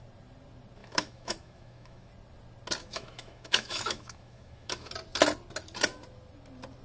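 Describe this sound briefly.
Sharp mechanical clicks and clunks, irregular and repeated, from the Sony CFD-S01 boombox's cassette deck as its transport keys are pressed.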